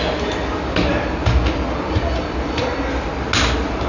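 A few sharp computer keyboard key clicks as letters and then Enter are typed, the loudest about three and a half seconds in, over a low steady hum.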